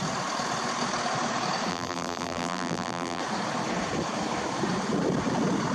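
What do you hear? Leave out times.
Class 170 Turbostar diesel multiple unit running along the platform on its underfloor diesel engines.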